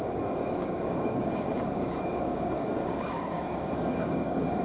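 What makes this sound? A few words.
diesel locomotive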